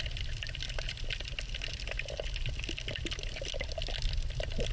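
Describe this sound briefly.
Underwater water noise: a steady muffled rumble and hiss with many scattered small clicks and crackles, and now and then a brief gurgle that slides down in pitch.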